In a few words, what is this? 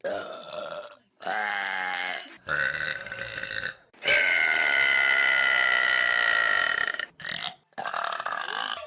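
burp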